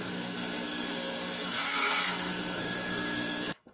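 A power saw running with a steady hum. About two seconds in, a short, loud burst of cutting noise as it cuts through the thin wooden insert strip. The sound stops abruptly just before the end.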